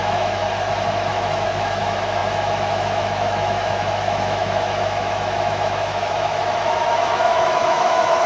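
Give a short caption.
HF vacuum-tube Tesla coil with a GU-5B tube running at about 10–11 MHz and drawing an RF plasma flame, a steady noise throughout.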